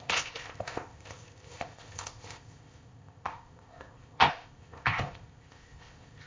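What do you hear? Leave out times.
A sealed hockey card box being unwrapped and opened by hand: packaging rustling and crinkling, with irregular sharp clicks and light knocks of the cardboard box and its lid.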